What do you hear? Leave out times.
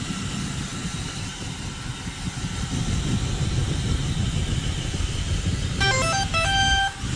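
Hair dryer blowing steadily, a rushing airflow with a faint steady whine from its fan.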